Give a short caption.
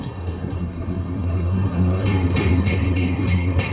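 Railroad grade-crossing warning bells ringing rapidly and evenly over a steady low rumble.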